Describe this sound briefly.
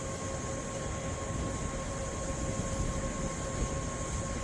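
JR West 381-series electric train rolling slowly past on depot tracks.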